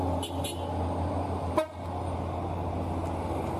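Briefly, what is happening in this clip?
Congested mountain-road traffic: a heavy truck engine runs with a steady low hum while car horns toot and voices call out.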